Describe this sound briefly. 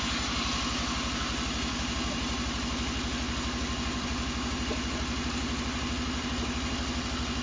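Band sawmill running steadily with its blade spinning free while the log is lined up, not yet cutting.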